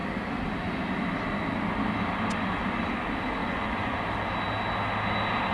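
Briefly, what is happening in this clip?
Boeing 767-300's twin turbofan engines running at low thrust as the airliner taxis after landing: a steady jet rumble with a steady high whine over it.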